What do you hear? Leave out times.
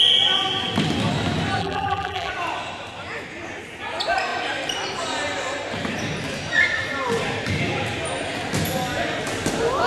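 Dodgeball game on a hardwood gym court.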